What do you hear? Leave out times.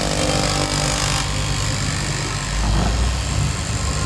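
Electric straight-knife cloth cutting machine (KM) running, its vertical reciprocating blade cutting through a stack of layered fabric.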